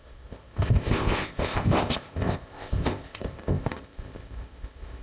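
Phone handling noise: irregular knocks and rustling as the phone is moved and bumped about, the sharpest knock about a second in.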